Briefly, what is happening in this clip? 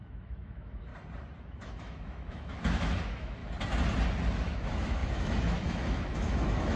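R160 subway train approaching along the elevated tracks and pulling into the station.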